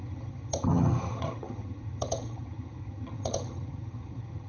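A few sharp, separate clicks, one a quick pair, of a pen or mouse picking a tool from a drawing program's menu, with a brief hum from a man's voice about a second in.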